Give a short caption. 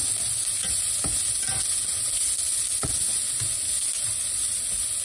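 Onion and garlic sizzling in light oil in a nonstick frying pan, stirred with a spatula that clicks and scrapes against the pan now and then.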